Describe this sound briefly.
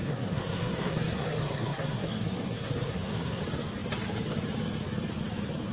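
Road traffic.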